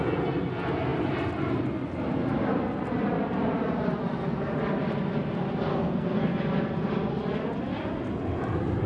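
Jet airliner passing low overhead: loud continuous engine noise whose whooshing tone sinks and then rises again as it goes over.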